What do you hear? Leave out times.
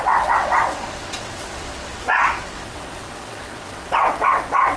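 A dog barking in bouts.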